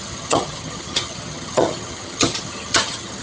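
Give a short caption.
Stone-masonry work.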